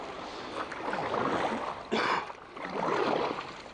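A small boat being paddled through dense water lilies: swishing strokes through water and leaves, with one sharp, loud hit about two seconds in.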